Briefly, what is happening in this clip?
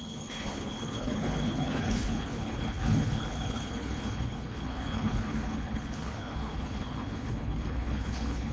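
Elevator car travelling between floors: a steady low rumble and hum of the car in motion.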